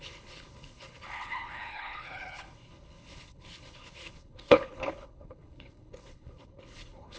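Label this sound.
sandpaper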